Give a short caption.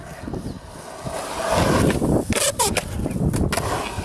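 Skateboard wheels rolling over a concrete skate bowl, the sound swelling and fading as the rider carves the walls, with sharp clacks of the board and trucks on the coping and deck.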